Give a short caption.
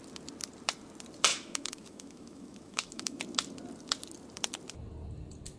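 Wood fire crackling, with sharp irregular pops.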